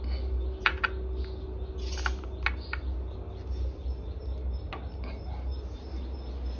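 Scattered light clicks and taps of objects being handled on a tiled altar, a few in quick succession near the middle, over a steady low hum.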